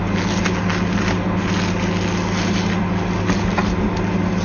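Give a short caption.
Plastic cling wrap crinkling and crackling in small scattered clicks as it is stretched and pressed down over a plate, over a steady low hum.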